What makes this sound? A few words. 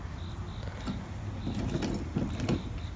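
wagon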